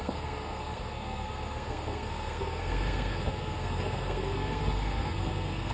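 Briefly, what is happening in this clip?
Jeep Cherokee engine running at low speed as the truck crawls through deep snow.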